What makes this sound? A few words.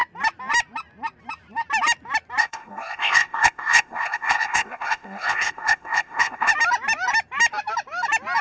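snow goose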